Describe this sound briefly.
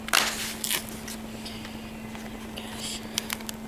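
Cardboard advent calendar door being pushed open.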